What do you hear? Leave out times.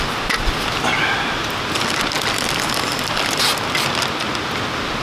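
A wood fire crackling steadily in a small box stove.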